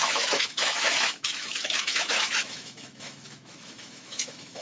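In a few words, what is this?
water tap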